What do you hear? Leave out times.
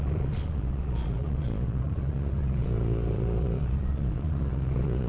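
Motorcycle on the move in road traffic: a steady low rumble of engine and road noise.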